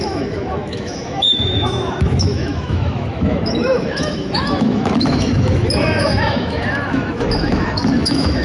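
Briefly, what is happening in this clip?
Basketball being dribbled on a hardwood gym floor, with short high sneaker squeaks from players running and background voices echoing in the gym.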